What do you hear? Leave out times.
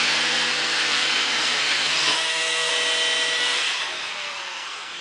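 Metalworking tool sounds. A short burst of noise comes first.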